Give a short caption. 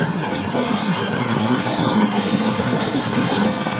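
Steady drone inside a big-rig truck cab cruising at highway speed: the diesel engine running under constant road and tyre noise.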